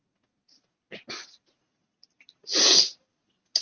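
A man sneezes once, about three seconds in, after a couple of short breaths.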